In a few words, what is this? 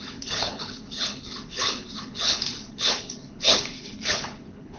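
bone saw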